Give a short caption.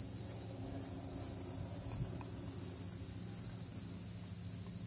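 A loud, steady chorus of cicadas, with a low steady rumble beneath it from the distant LCAC air-cushion landing craft running across the water.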